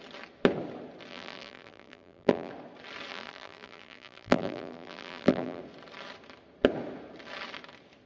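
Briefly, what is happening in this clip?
Aerial fireworks bursting one after another.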